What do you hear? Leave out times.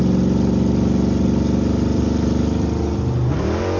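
Classic muscle car's engine running loud with a steady deep drone.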